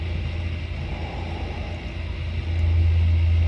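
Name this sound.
hum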